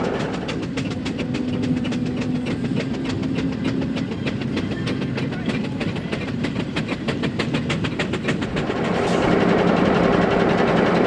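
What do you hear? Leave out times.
Steam traction engine running.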